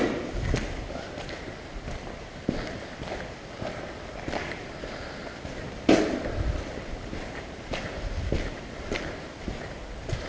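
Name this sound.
footsteps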